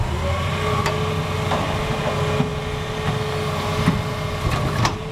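Diesel engine of a Hitachi Zaxis 350 hydraulic excavator running under load as it swings its arm, a steady drone with a steady whine through it. A few sharp clicks sound over it.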